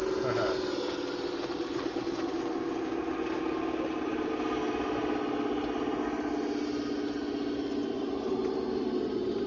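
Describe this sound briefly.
Golf cart running at a steady pace with a steady pitched motor hum.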